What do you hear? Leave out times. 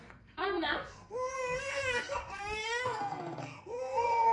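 A four-month-old baby crying: a string of wavering wails broken by short pauses for breath.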